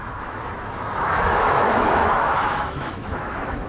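Highway traffic going past: a vehicle's tyre and engine noise rises from about a second in and fades again just before three seconds, over a low rumble.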